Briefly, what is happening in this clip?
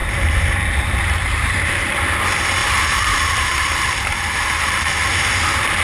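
Wind rushing over the camera microphone during a descent under an open parachute canopy.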